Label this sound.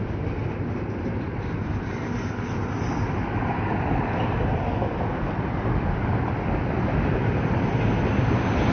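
freight train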